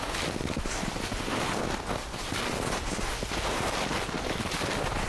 Grabenstetten, Schwarze Lauter, Deutschland - Steps on snow
Deutschland, European Union